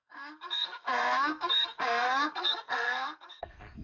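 A donkey braying, hee-haw: short high notes alternating with longer, lower notes, about three times over, trailing off into weaker calls near the end.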